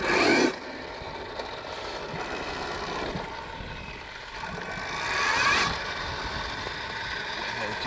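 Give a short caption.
Electric motor of a KTM Freeride E-XC enduro bike whining while riding.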